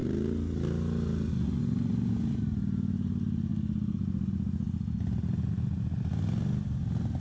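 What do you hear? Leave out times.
Off-road vehicle engine running under way, its pitch rising and falling gently with the throttle.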